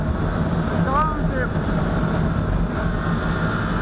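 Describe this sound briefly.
Sport motorcycle cruising at about 100 km/h in fourth gear: a steady engine hum under heavy wind rush on the microphone.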